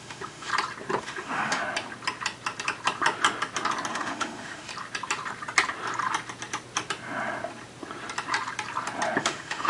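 A small whisk stirring au jus mix into water in a stainless saucepan, clicking and scraping rapidly and unevenly against the pot's sides and bottom.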